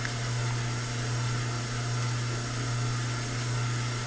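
Steady low hum with a faint even hiss: shop room tone, with no distinct handling sounds.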